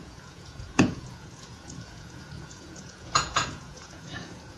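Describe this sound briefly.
A few light, sharp clicks over a faint steady hiss.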